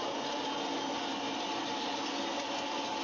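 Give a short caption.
YMKJ350 flat die wood pellet mill running steadily under load, a continuous mechanical rattle and rumble with a steady whine, as raw material is fed in and pellets come out of the discharge chute.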